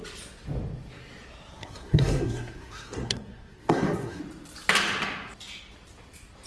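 A series of four heavy thumps, about one to one and a half seconds apart, each fading with a short ring of the room, with fainter knocks in between.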